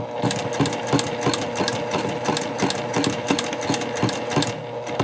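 Electric sewing machine stitching slowly through a thick cork bag panel and strap: a steady motor whine with regular needle strokes, about five a second, stopping just before the end. It is going back over earlier lines of stitching to reinforce where the handle attaches.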